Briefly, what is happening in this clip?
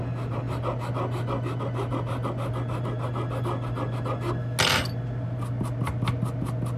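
A small file scraping the cane blade of a bassoon reed in quick, light, even strokes, thinning the blade a little at a time.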